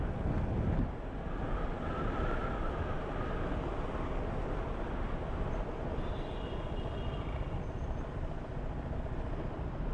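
Sport motorcycle engine running steadily while riding at low town speed, with wind rushing over the camera microphone.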